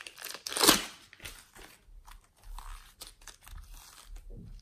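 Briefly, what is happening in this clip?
Hands squeezing, pulling and stretching soft modelling clay and slime, making sticky crackling and tearing sounds in bursts.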